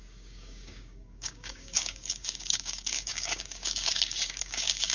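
A foil trading-card pack wrapper being torn open and crinkled by hand: a dense run of quick crackles that starts about one and a half seconds in.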